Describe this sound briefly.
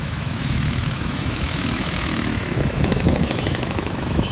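Street traffic noise.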